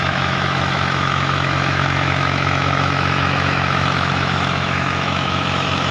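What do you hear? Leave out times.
Ghazi tractor's diesel engine running steadily, driving a wheat thresher, with the thresher running over the engine's beat.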